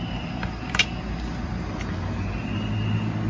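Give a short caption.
Steady low rumble of background road traffic.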